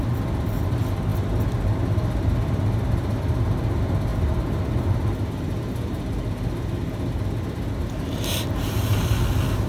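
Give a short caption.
Scrubbing and scraping as a freshly soldered iPhone X logic board is cleaned.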